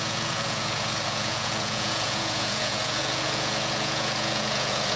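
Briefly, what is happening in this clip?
Briggs & Stratton 344 cc industrial petrol engine of a self-propelled high-grass mower running steadily under load while its mulching blades cut through tall grass.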